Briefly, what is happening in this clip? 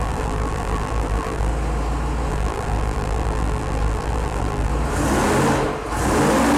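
Twin-turbocharged 454 cubic inch LS V8 running on an engine dyno. It idles, is revved in several quick blips.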